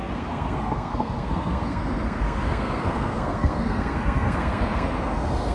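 Outdoor road ambience: a steady low rumble of wind buffeting the microphone, mixed with traffic noise, with a few sharper gusts in the second half.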